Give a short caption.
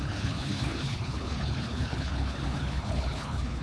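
City traffic on a rain-wet street: a steady low engine rumble under a constant hiss of wet road noise.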